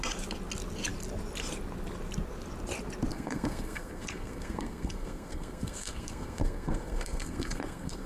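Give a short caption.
Close-miked chewing and biting of two people eating watery rice (panta bhat), with frequent short wet clicks and crackles and the squish of fingers mixing the soaked rice on steel plates.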